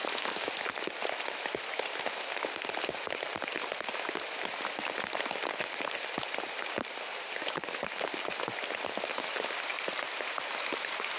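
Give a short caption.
Steady heavy rain: a continuous hiss of rainfall with many separate, sharp drop impacts on a surface close by.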